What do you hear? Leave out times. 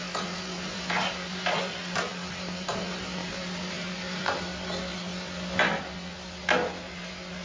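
Metal spoon scraping and clacking against a nonstick frying pan as raw chicken pieces and potato chunks are stirred.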